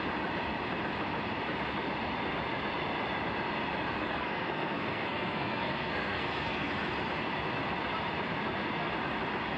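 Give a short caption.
Loaded coal hopper wagons of a freight train rolling past at speed: a steady loud rumble and clatter of wheels on the rails, with a faint high ringing running through it.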